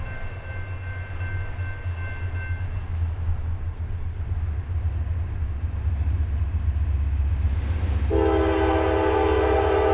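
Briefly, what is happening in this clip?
Norfolk Southern GE D9-44CW diesel-electric locomotive approaching at the head of a freight train: a steady low rumble that grows louder.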